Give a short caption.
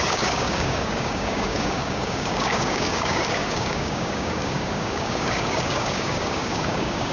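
Pool water splashing and sloshing around a swimmer doing breaststroke.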